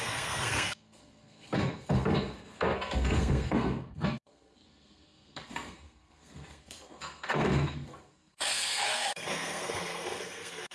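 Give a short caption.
Melamine kitchen cabinet carcasses being handled on a tiled floor: a run of knocks and scrapes.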